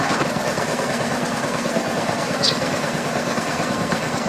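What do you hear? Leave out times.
Small boat's motor running steadily with an even drone.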